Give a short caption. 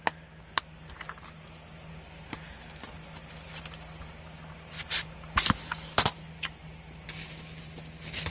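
Plastic Blu-ray cases being handled.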